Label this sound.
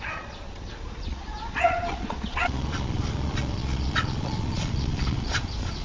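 animal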